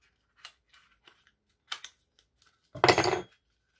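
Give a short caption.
Small clicks and ticks of a plastic cosmetic cream pot and its packaging being handled.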